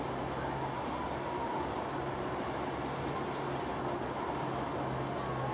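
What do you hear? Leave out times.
Coal tits calling: a dozen or so short, thin, very high-pitched notes, scattered irregularly, over a steady low hum.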